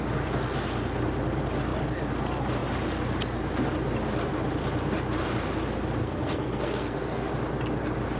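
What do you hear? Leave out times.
Fishing boat's engine running steadily, with sea water washing against the hull and wind on the microphone.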